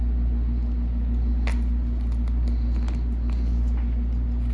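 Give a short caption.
Carving knife making small cuts in a block of scrap wood.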